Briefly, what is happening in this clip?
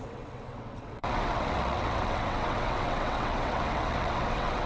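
Irish Rail train running steadily.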